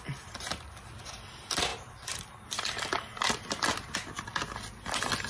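Plastic MRE food pouch being opened by hand: irregular crackling and crinkling of the packaging with scattered sharp clicks, the loudest about one and a half seconds in and a busier run in the second half.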